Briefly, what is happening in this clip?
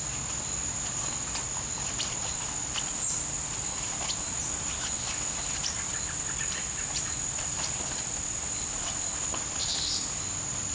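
Steady high-pitched drone of crickets chirping, with scattered light clicks and taps and stretches of low rumbling in the background.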